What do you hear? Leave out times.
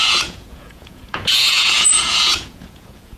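Scraper plane with a freshly sharpened, burred scraper blade pushed along the edge of a hard maple board.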